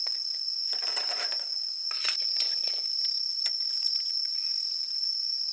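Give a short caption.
A steady, high-pitched insect drone runs throughout. Several times it is joined by water splashing as a metal ladle scoops quail eggs out of a tub of water.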